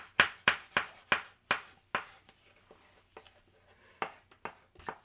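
Crayon scribbling fast on paper in quick back-and-forth strokes, about three a second. After about two seconds the strokes thin out and grow fainter.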